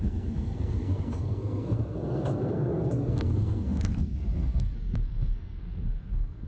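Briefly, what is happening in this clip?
Tyre and road rumble inside a Tesla electric car's cabin as it drives over a rough, snow-covered road.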